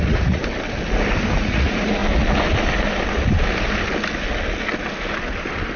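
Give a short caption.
Mountain bike riding down a dry dirt singletrack: wind buffeting the microphone in uneven gusts over the hiss and crunch of the tyres on dirt and gravel, with a few faint clicks and rattles from the bike.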